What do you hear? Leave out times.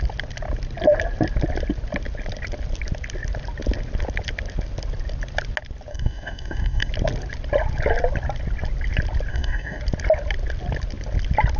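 Seawater sloshing and trickling, with scattered small splashes and clicks.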